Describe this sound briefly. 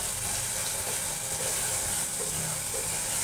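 Turnip sabzi sizzling steadily in an open steel pressure cooker over a gas flame as its leftover water cooks off, with faint stirring from a wooden spatula.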